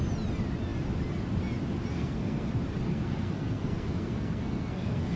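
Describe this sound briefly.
Steady rushing of river rapids, an even, continuous water noise heaviest in the low range, with faint high chirps scattered over it.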